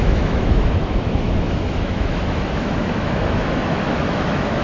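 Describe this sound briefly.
Surf breaking and washing on a sandy beach, a steady rushing wash of waves.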